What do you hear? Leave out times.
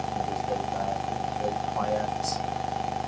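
A steady electrical hum with hiss, and faint speech fragments under it: a degraded audio feed from a microphone whose battery has run down.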